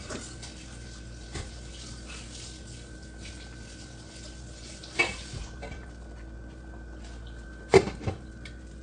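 Metal cookware clinking and knocking at the stove a few times, the loudest two knocks close together about eight seconds in, over a steady background hum.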